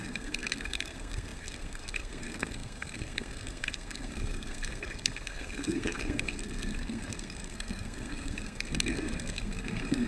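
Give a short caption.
Underwater reef ambience heard through an underwater camera: water moving against the housing in irregular low swells, with many small scattered clicks throughout.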